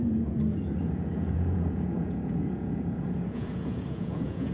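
Interior drone of a LiAZ 6213.65 articulated city bus under way: steady engine and road noise, the engine note dropping slightly about half a second in. A hiss joins about three and a half seconds in.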